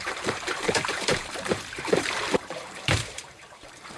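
Water sloshing and splashing as a plastic mesh basket of fresh shrimp is shaken in a tub of water, sifting the shrimp from the small fish caught with them, with a run of small clatters and one sharp knock about three seconds in.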